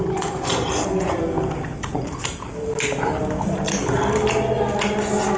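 Eating by hand: faint, irregular clicks and smacks of chewing and of fingers mixing curry and rice against a steel plate.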